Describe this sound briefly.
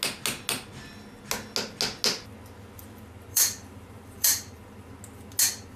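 Small hammer tapping on the metal of a pocket knife.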